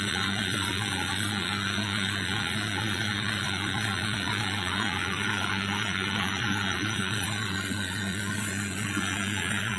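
Steady drone of a turboprop airliner's propellers and engines heard inside the passenger cabin, with a low hum from the propellers under a hiss of engine and air noise, during the descent to land.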